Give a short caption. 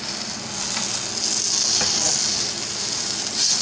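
Burger bun and fillings sizzling steadily as they toast in a hot nonstick frying pan.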